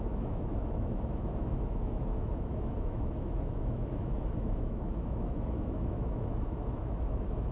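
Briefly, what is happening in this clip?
Car cruising at highway speed: steady tyre and engine noise heard from inside the cabin.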